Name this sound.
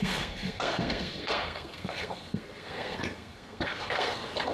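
footsteps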